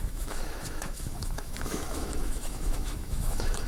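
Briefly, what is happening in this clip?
Disposable gloves being pulled onto the hands: rubbery rustling and stretching, with several sharp snaps.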